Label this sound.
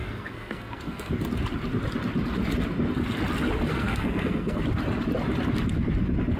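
wind noise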